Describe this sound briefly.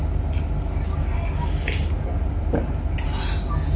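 Close-miked eating sounds: wet chewing of meatballs.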